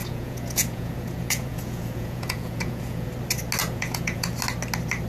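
Small sharp clicks and snaps from fingers working the cap of a small bottle, a few scattered at first, then a quick run of sharper clicks about three and a half seconds in. Faint, over a steady low hum.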